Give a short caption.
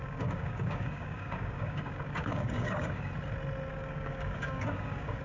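JCB 3DX backhoe loader's diesel engine running steadily as the backhoe digs rocky ground.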